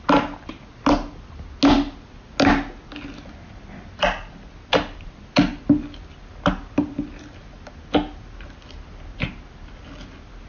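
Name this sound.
slime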